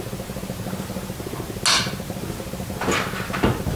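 Steel parts and tools of a No. 5 rolling block rifle action clinking against each other and the workbench as the action is taken apart. One sharp metallic clink about two seconds in, then two softer knocks near the end.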